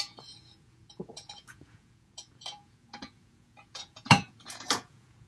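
Drinking water through a metal straw from a tumbler: small clinks and sips, then two louder knocks about four and four and a half seconds in as the cup is put down.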